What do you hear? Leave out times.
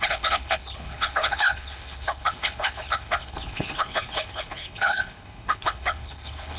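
A flock of hens clucking: a dense, continuous run of quick clucks, with a few louder single calls standing out.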